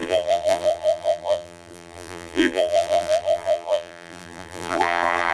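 Two matching bursts of laughter, each a low start followed by a rapid run of about seven evenly pitched 'ha' pulses a second, the second burst about a second after the first ends. About four and a half seconds in, a loud, dense noisy sound cuts in abruptly.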